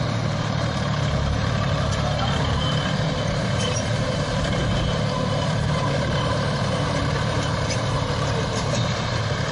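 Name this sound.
tractor engine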